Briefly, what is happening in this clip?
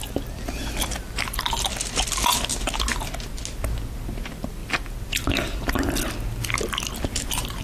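Hard candy-coated chewing gum pieces clicking and tapping against one another as fingers pick them from a pile and set them down in rows, in quick irregular clicks.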